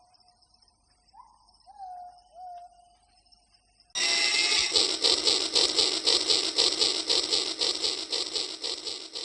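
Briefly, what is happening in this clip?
Battery-powered toy steam locomotive and its plastic wagons running along plastic track.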